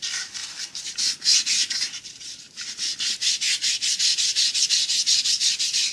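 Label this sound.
polishing cloth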